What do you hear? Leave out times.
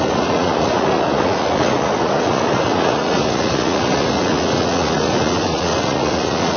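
Steady rushing wind and road noise from a vehicle driving through a road tunnel, with no clear engine note.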